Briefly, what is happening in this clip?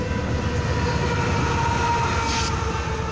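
Union Pacific double-stack freight train passing, its wheels clattering on the rails.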